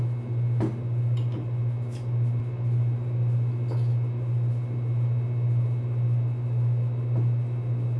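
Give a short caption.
A steady low hum from the rolled-ice-cream cold plate's refrigeration unit.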